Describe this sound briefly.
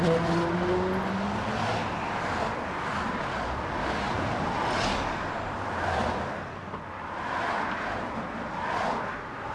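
Road traffic on a city street: cars passing one after another, each a rush of engine and tyre noise that swells and fades.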